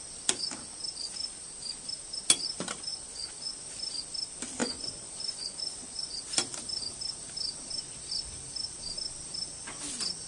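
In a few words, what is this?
insects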